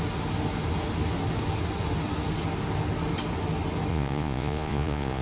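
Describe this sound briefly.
Steady whir and hum of a running kitchen appliance fan, with a few faint light clicks of stainless steel tongs.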